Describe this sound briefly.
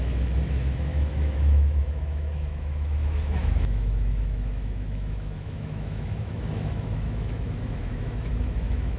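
FAW JH6 truck's diesel engine running steadily under way, heard as a deep drone inside the cab.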